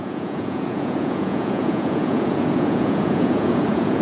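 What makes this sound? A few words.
room tone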